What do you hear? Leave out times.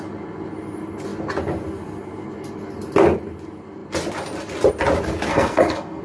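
A cardboard box and the packed parts of a new chrome basin mixer tap being handled.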